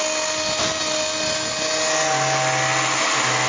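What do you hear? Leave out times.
ShapeOko 2 CNC router milling 3 mm aluminium plate with a 3 mm two-flute end mill: the spindle's steady high whine under a dense cutting hiss. A low hum underneath stops and starts again several times as the machine works through its passes.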